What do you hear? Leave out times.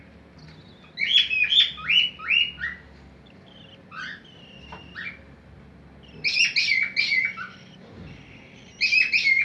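Cockatiel chicks begging as a parent feeds them.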